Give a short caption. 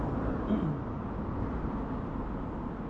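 City road traffic and the rushing noise of riding, heard from a moving bicycle.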